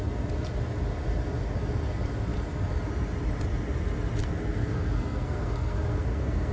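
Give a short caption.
Steady low background rumble with a faint steady whine, and a few faint light clicks as small parts are handled.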